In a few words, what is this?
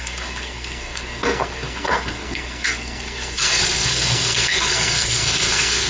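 pepper shaker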